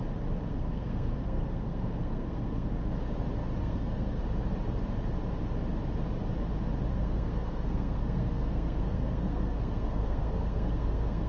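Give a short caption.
Vehicles moving through a traffic checkpoint: a steady low engine rumble.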